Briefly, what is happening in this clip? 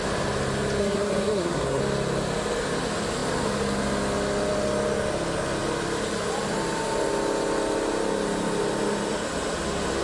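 Olivetti CNC horizontal boring mill running.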